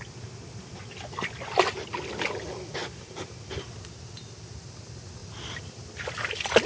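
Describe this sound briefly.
A boxer dog wading and nosing through shallow, muddy creek water, with spells of short splashes and sloshes.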